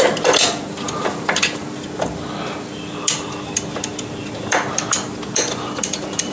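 Scattered small metallic clicks and taps at an irregular pace as button screws are fitted by hand through a chrome spike air cleaner into its backing plate, over a faint steady hum.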